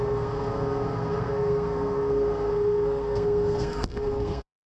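Chairlift terminal machinery running with a steady whine over a low rumble. There is a sharp click about four seconds in, then the sound cuts off suddenly.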